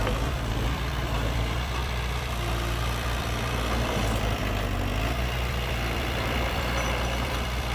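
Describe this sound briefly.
Heavy diesel engines of a dump truck and bulldozer running steadily with a low rumble.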